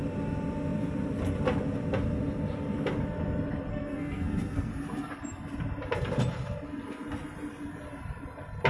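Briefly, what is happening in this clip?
JCB 3DX backhoe loader's diesel engine running under load with a steady hum as the backhoe digs and swings, with a few sharp knocks from the bucket and soil.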